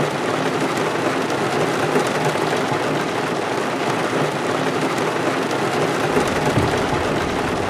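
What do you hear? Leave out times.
Heavy rain on a parked car, heard from inside.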